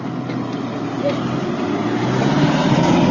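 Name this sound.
pickup truck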